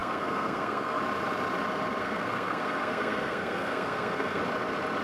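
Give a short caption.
Lodge and Shipley engine lathe running steadily with a constant tone, its cutting tool facing off the shoulder of a high-carbon steel bolt blank.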